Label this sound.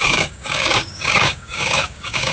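coconut grater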